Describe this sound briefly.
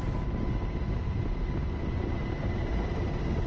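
UH-60 Black Hawk helicopter in flight, heard from inside the cabin.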